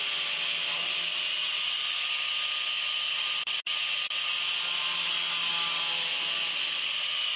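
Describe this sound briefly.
Angle grinder cutting through sheet-metal ductwork: a loud, steady, high-pitched grinding screech over the motor's whine.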